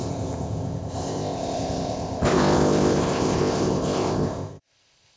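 A hot air balloon being inflated: a loud, steady rushing roar that jumps louder with a low thump about two and a half seconds in, then cuts off abruptly near the end.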